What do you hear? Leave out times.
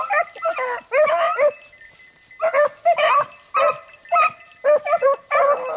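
A pack of beagles baying together, many overlapping voices calling almost without a break.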